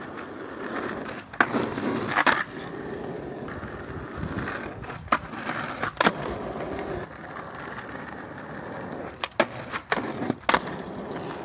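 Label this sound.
skateboard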